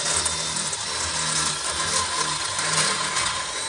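Power drill with a step bit running steadily under load, cutting a plug-weld hole through steel up to 5/8 inch.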